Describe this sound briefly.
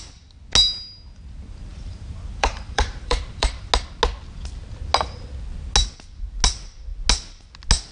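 Hatchet chopping into a log.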